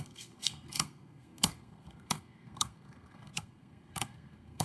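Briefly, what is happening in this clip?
Two Beyblade spinning tops whirring in a plastic stadium.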